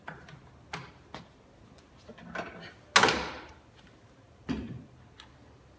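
Metal clamps being handled and tightened on a wooden bending jig as a steam-bent red oak strip is clamped around it: scattered clicks and knocks. One loud knock a little past halfway rings on briefly, and another comes about a second and a half later.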